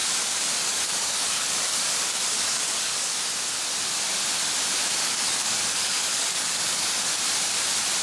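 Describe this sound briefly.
Mountain waterfall pouring over rock into a plunge pool.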